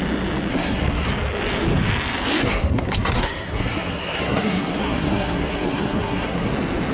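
Wind rushing over a helmet or chest camera's microphone, with the steady rumble of mountain bike tyres rolling over paving stones. A short cluster of sharp knocks and rattles comes about three seconds in.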